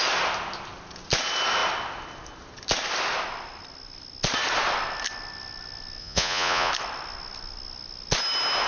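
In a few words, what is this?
revolver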